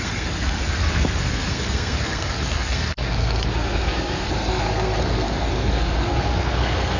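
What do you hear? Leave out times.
Steady rain falling on a wet street, with traffic tyres swishing on the flooded road and a low rumble throughout.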